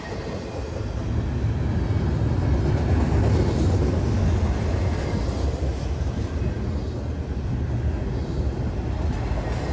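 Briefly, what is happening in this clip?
Union Pacific intermodal freight train rolling past close by, its double-stack container well cars rumbling and the wheels clicking over rail joints.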